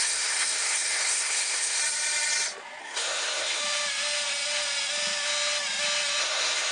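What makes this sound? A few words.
spindle sander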